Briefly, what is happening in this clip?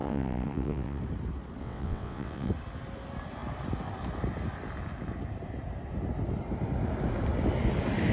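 City bus driving past.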